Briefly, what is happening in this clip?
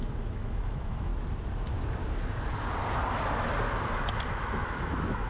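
Steady wind rumble on a GoPro microphone riding a bicycle along a road, with a car passing in the opposite lane.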